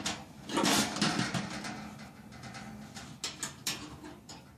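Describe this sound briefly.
Handling noise from assembling a portable propane grill's lid hinge: irregular clicks, taps and rubbing of metal and plastic hinge parts as they are worked into place by hand.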